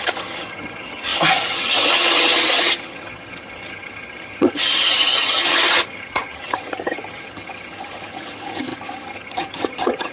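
Aerosol cleaner sprayed in two bursts of about a second each onto a brake caliper mounting bracket to wash off old grease. Near the end, a wire brush scratches at the bracket in short strokes, with a few light knocks.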